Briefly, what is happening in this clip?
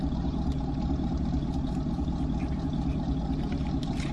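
Steady hum of a car idling, heard from inside the cabin, with the crinkle of a paper taco wrapper and mouth sounds of eating over it.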